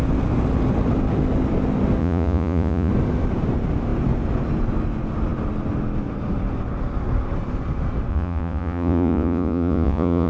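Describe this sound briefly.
2014 Yamaha MT-07's 689 cc parallel-twin engine pulling hard at highway speed, with heavy wind noise.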